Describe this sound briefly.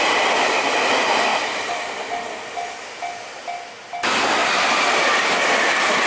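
An electric commuter train passing over a level crossing, its running noise and wheel clatter carrying a steady motor whine, with the crossing's alarm bell dinging in a steady repeat as it fades.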